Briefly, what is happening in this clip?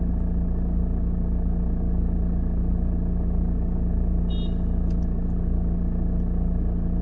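Car engine idling steadily, a constant low hum heard from inside the cabin while the car waits at a red light.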